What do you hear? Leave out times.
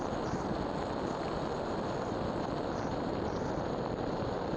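RC flying wing's motor and propeller running steadily in flight, heard from its onboard camera and mixed with wind rush over the airframe, with a faint steady high whine.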